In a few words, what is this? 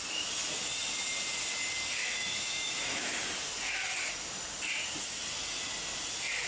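machinery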